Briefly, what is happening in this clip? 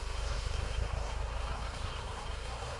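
Tümosan farm tractor's diesel engine running steadily as the tractor drives away across the field, gradually getting fainter.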